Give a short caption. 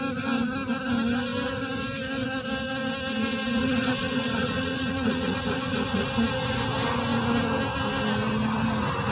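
Honeybees buzzing at a hive entrance: a steady hum whose pitch wavers slightly as bees fly in and out.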